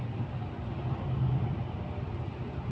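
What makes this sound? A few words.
boat engine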